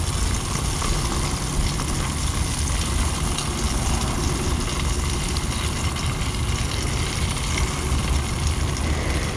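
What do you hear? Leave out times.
Catfish fillets deep-frying in hot oil, a steady sizzle, over a fluctuating low rumble of wind on the microphone.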